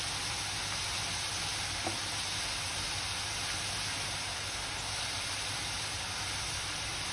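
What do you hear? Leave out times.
Onion paste sizzling steadily as it fries in hot oil in an aluminium kadai over a low-to-medium flame.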